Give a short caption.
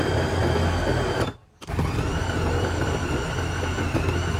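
Small electric food chopper's motor running steadily with a whine, blending fruit into a smoothie.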